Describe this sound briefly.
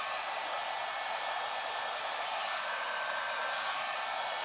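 An 1800-watt electric heat gun blowing steadily, its hot air shrinking heat-shrink tubing over a cable splice.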